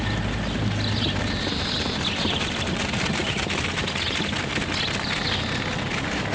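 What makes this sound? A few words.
sheep hooves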